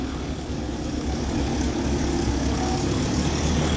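Heavy lorry diesel engines running at low speed, a steady low rumble that grows a little louder as a truck crawls past close by near the end.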